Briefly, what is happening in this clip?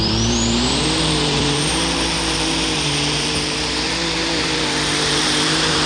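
Super stock pulling tractor's turbocharged engine running under load as it pulls the sled.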